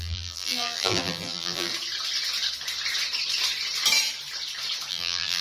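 A steady hiss, with a steel pot clinking as it is set down about a second in.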